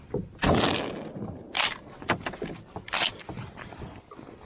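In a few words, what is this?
kayak paddle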